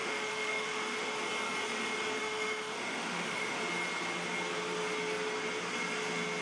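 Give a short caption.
Hoover WindTunnel upright vacuum cleaner running steadily while it is pushed over carpet: an even rush of air with a steady high whine from the motor.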